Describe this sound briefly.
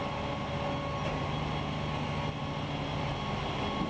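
Diesel refuse truck engine running steadily, its hum holding several steady tones.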